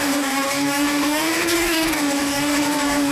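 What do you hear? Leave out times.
Walkera Runner 250 quadcopter's brushless motors and propellers whining over a steady rush of air, recorded on board.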